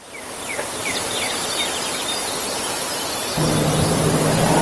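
Outdoor ambience fading in: birds chirping in short falling chirps over a steady high-pitched hiss. A low steady drone comes in about three and a half seconds in.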